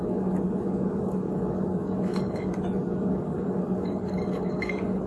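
Steady low hum of room background noise, with a few faint light clicks as dried cranberries are picked from a glass container and scattered by hand onto a salad.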